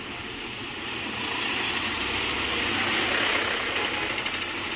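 Road traffic noise heard from a vehicle moving slowly among buses on a wet street: a steady low engine rumble under a hiss of tyres on wet road. The hiss swells from about one and a half seconds in and eases off near the end.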